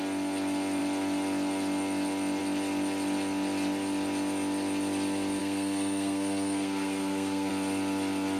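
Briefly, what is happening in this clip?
Carbide end mill on a PM25 CNC mill roughing 4340 steel: a loud, steady pitched hum with a ring of overtones, held evenly through a long side cut.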